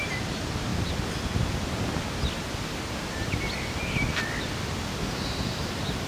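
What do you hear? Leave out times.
Birds chirping in scattered short calls and trills over a steady low background rumble, typical of outdoor ambience with wind on the microphone.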